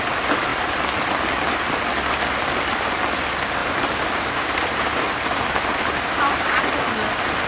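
A steady hiss like rain or running water, with a few faint splashes and ticks from quail being handled and cut over a metal basin of water.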